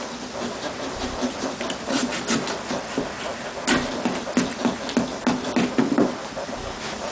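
Hand tool scratching and scraping on a pumpkin's rind in short strokes: sparse at first, then a quicker run of sharper strokes, about four a second, from about three and a half seconds in.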